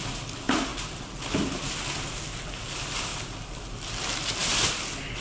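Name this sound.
plastic wrap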